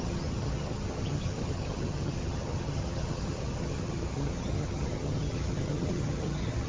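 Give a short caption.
Steady outdoor background noise with a low rumble, with faint, brief high chirps scattered through it.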